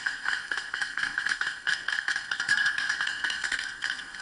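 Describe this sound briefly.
Paintball markers firing in rapid strings of sharp pops.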